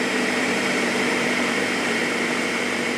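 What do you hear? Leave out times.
Ninja blender running, blending frozen acai and frozen banana chunks with a little almond milk into a thick smoothie.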